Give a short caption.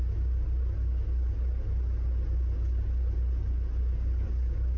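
A cruise boat under way: a loud, steady low rumble of its engine mixed with wind buffeting the microphone.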